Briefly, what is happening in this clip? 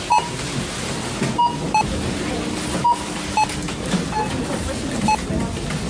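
Grocery checkout barcode scanner beeping as items are scanned: about ten short, single-pitched beeps at uneven intervals over a steady hubbub of store background noise.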